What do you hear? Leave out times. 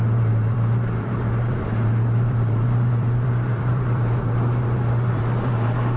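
Steady drone of a car's engine and tyres heard from inside the cabin at highway speed.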